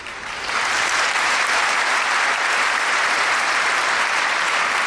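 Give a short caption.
Audience applauding.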